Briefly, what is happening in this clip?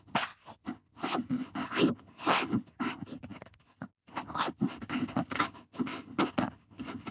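Cardboard Domino's pizza box being handled and closed: a run of irregular scraping and rustling of cardboard.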